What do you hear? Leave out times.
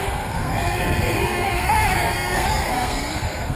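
Several 1/8-scale nitro RC buggy engines running at racing pace, their high whines rising and falling over one another as they accelerate and brake.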